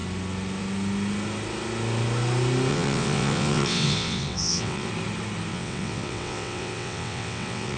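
Honda Integra DC2's B20B four-cylinder VTEC engine revving up under acceleration, its pitch climbing for about three seconds. The pitch then drops sharply as the throttle closes, and the engine settles into a steadier, lower note as the car rolls on.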